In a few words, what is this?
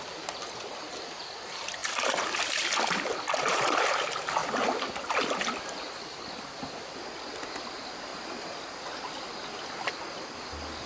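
water splashing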